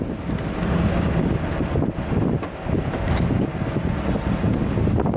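Strong, gusty wind buffeting the microphone with a loud, irregular rumble.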